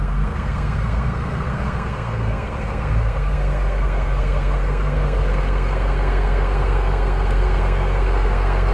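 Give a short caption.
Ford F-250 pickup's engine running at low revs as the truck crawls closer, growing gradually louder.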